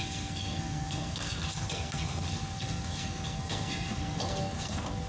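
Commercial kitchen background: a steady machine hum with a constant whine, over which dishes and utensils clink and clatter now and then.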